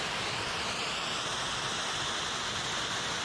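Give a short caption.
Small waterfall cascading over rock into a pool.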